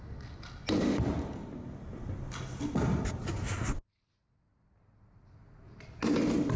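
Stunt scooter riding on concrete: wheels rolling, with three loud landing thuds, one about half a second in, one past the middle and one near the end. The sound cuts out abruptly for a moment after the second.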